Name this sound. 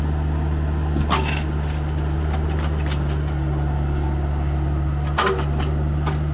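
excavator engine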